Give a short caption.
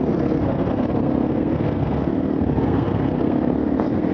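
Off-road enduro motorcycle engine running under way, its pitch rising and falling with the throttle, with a few brief louder surges.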